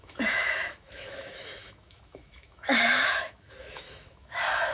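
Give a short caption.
A woman breathing out hard through an open mouth.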